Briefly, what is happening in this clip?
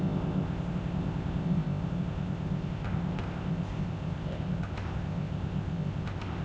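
Rubber-tyred Santiago Metro Line 1 train braking to a stop.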